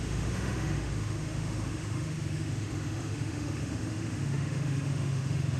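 Motor vehicle engines running steadily in street traffic, a low engine hum over general street noise.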